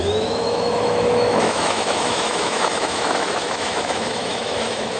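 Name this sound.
vacuum cleaner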